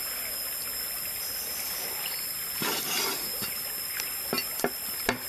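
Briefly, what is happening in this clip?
Cleaver chopping squid on a chopping board.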